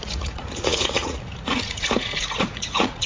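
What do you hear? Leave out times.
Ice being chewed up close: a dense run of quick, irregular crunches and cracks as the ice breaks between the teeth.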